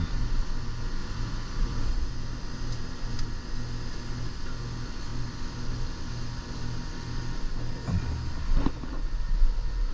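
Inverter-driven outdoor air-conditioning condensing unit running: a steady low hum that pulses about twice a second over a low rumble, with a couple of soft knocks near the end.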